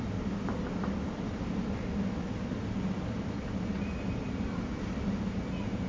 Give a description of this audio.
Chapter VIII of Ascolto il tuo cuore, città. I listen to your heart, city, Saturday March 14th 2020. Fixed position on an internal terrace at San Salvario district Turin, four days after emergency disposition due to the epidemic of COVID19. Start at 6:35 p.m. end at 7:25 p.m. duration of recording 50'30''